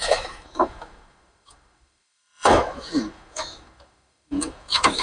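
Clips on a BMW E30's front grille being worked loose by hand: one sharp click about two and a half seconds in, with a few faint clicks and knocks either side.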